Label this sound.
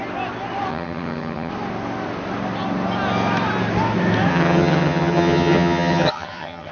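crowd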